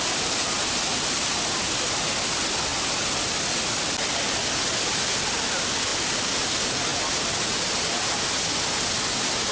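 The Düden waterfall pouring into its pool: a loud, steady, unbroken rush of falling water.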